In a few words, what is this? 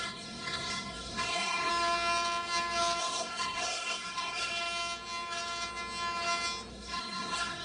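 router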